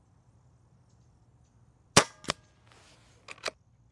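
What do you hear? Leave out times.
Hatsan Flash Pup .22 PCP air rifle fired, heard through a microphone downrange at the 50-yard target.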